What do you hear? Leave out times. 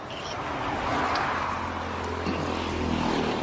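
Road traffic: two vehicles pass along the street.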